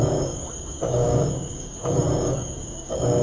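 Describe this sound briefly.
Electrolux LT12F top-loading washing machine agitating a full load in water.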